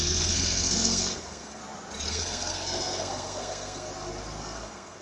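Double-decker bus pulling away, its engine rumbling low with a hiss above it. The sound dips briefly about a second in, then drops off about four and a half seconds in as the bus moves off.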